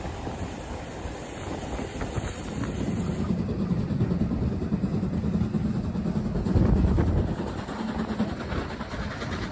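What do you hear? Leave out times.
A steam-hauled train on the move, led by a BR Standard Class 4MT locomotive: a steady, dense rumble of the locomotive and carriages on the rails.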